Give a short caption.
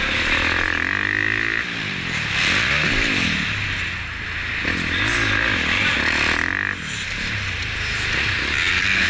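Motocross bike engine heard from on board, revving up and falling off again and again as the rider accelerates, shifts and brakes through the corners and jumps.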